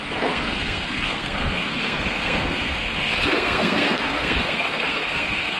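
Shallow sea water lapping and trickling among shoreline rocks, a steady wash that swells a little about three seconds in.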